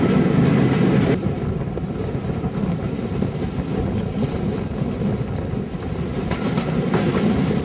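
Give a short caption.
Passenger coaches of a moving train rumbling along.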